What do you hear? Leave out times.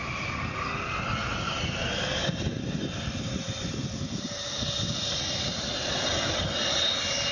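Electric motor of a homemade RC jet boat whining at full throttle.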